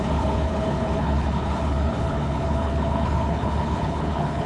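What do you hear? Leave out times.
Kawasaki C151 MRT train running at speed, heard from inside the car.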